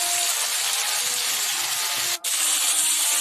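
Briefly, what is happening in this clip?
Vegetables and fish heads sizzling in hot mustard oil in a kadai as they are stirred and sautéed with spices.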